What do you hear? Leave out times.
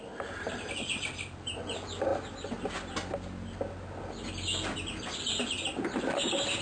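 Bird calls, clucking and chirping in short bursts, over a low steady hum.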